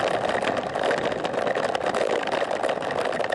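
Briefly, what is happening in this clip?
Steady rush of wind buffeting a bicycle-mounted camera's microphone, mixed with road noise, while riding at about 20 km/h.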